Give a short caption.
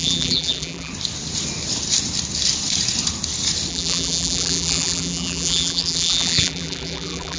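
Footsteps and rustling through dry grass and brush, in uneven crackling strokes, with small birds chirping now and then.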